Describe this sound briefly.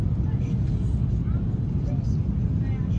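Steady low rumble of cabin noise inside an Airbus A330 airliner on approach: engine and airflow noise heard through the fuselage, holding an even level throughout.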